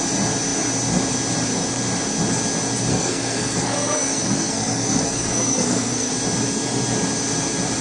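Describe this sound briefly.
Build-A-Bear stuffing machine's blower motor running continuously while fluff is blown into a plush bear: a steady rush of air with a thin high whine and a low hum, unchanging throughout.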